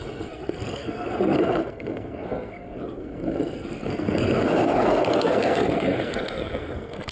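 Radio-controlled truck's electric motor and tyres churning through loose sand, swelling and fading as it climbs a sand bank, loudest about four and a half seconds in, with a few sharp clicks near the end.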